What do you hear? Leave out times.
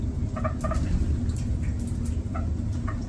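Water splashing and dripping in a birdbath as a grey butcherbird bathes under sprinkler spray, with scattered sharp drops and splashes.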